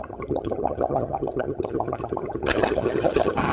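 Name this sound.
rattle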